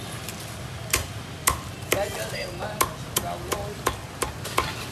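Meat cleaver chopping crispy-skinned roast pork on a thick wooden chopping block. About a second in, a steady run of sharp chops begins, two or three a second, over a steady low hum.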